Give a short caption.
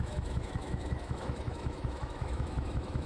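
Large truck's diesel engine running steadily at idle, with a rapid low pulsing exhaust note.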